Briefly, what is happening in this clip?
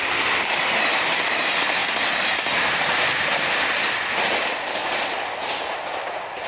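A train passing over a level crossing.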